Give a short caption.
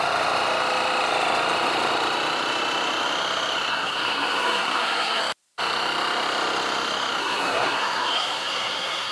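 Kobalt 24V brushless one-handed reciprocating saw running steadily, its blade sawing through a thick wooden block in a long, slow cut. The motor's whine wavers up and down as the blade loads and frees in the wood.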